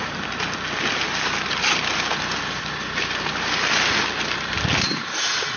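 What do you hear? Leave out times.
Canvas swag tent being unrolled and pitched by hand: heavy fabric rustling and flapping.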